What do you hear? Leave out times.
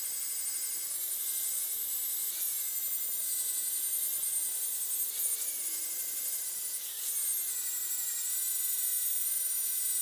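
Angle grinder with an abrasive wheel grinding thick, hard mill scale off a steel slab: a steady high whine with grinding noise.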